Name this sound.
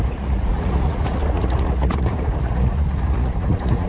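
mountain bike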